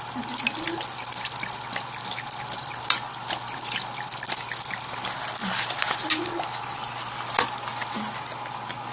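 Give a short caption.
A thin stream of water from a bathroom sink faucet trickling and splashing into the basin, with many sharp, irregular clicks as a cat laps at the running stream.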